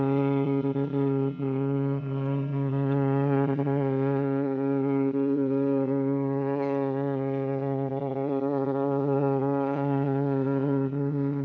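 Ship's horn sounding one long, loud, steady blast, sliding up into pitch at the start and stopping about eleven and a half seconds in.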